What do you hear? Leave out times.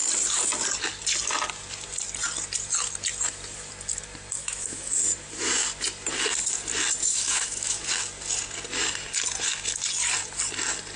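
Thick, snow-like freezer frost being scraped and dug loose from the freezer, a dense run of crunching and scratching, with short pauses between bursts.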